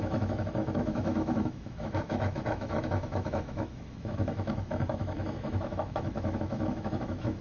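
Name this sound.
marker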